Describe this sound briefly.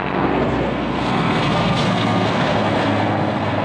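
Helicopter flying over.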